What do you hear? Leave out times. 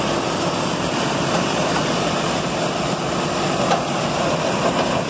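Astec Prosizer 3600 portable crushing and screening plant running steadily while processing recycled asphalt pavement: a constant, loud mix of machinery noise with a low hum.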